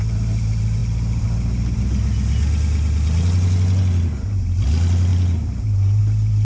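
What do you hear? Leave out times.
Off-road 4x4's engine working at low revs on a trail, its pitch rising and falling with the throttle.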